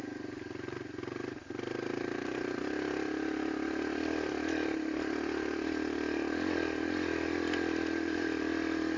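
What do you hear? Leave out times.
Yamaha dirt bike engine running under varying throttle on a rough trail.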